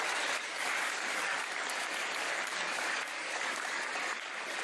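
Audience applauding, a loud, steady clapping that continues throughout.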